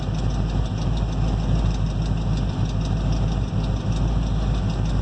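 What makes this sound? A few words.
truck engine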